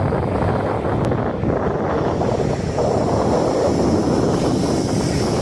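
Wind buffeting the microphone over breaking ocean surf, with a wave's wash growing louder and hissier in the second half.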